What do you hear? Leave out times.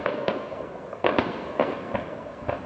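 Fireworks display: aerial shells bursting in a rapid, irregular run of bangs and crackles.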